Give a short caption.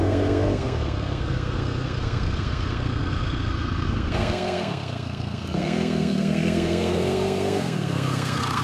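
Single-cylinder Tillotson 225 racing engine on a dirt bike revving up as the bike accelerates.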